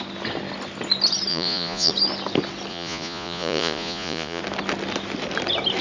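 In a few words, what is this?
bird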